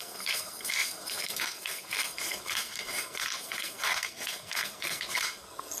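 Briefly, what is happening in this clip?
Pepper grinder being twisted by hand.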